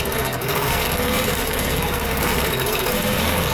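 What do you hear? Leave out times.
Free-motion quilting machine running and stitching pebbling through fabric, a steady hum whose pitch wavers slightly as the stitching goes on.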